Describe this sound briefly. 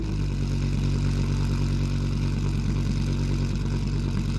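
Lamborghini Huracán Super Trofeo's naturally aspirated 5.2-litre V10 revving hard on track, its pitch climbing and dropping with each shift.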